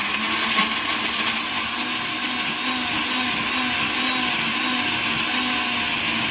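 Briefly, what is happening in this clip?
Electric blender with a glass jar pureeing chunks of ripe mango. After a brief pulse the motor runs steadily.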